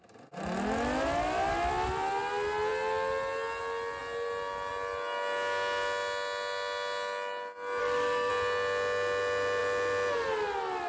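Miniature 3D-printed Thunderbolt-style dual-tone siren, its rotor driven by a 775 DC motor at full power. It winds up with a rising wail to a loud, steady two-tone howl, dips for an instant about seven and a half seconds in, then winds down with falling pitch near the end.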